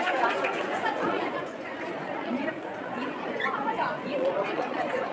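Chatter of many people talking at once, with no single voice clear.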